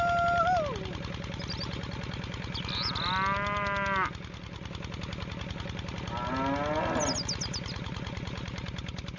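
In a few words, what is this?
cow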